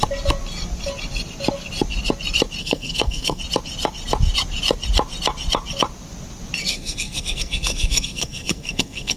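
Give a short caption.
A machete chopping and shaving a bamboo stick against a wooden log.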